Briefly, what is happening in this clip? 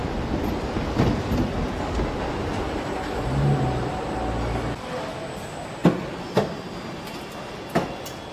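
Car assembly plant floor noise.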